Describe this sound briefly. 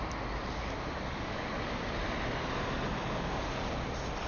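Steady city road traffic: cars driving past on a multi-lane street, a continuous rumble of tyres and engines.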